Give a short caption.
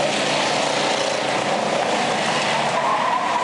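Racing stock car engines running on the track together, a loud, steady drone whose pitch wavers up and down as the cars circle.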